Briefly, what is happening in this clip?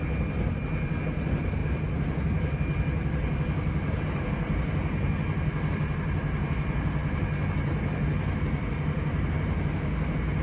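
Hankyu 7300 series electric train running at speed, heard from the cab.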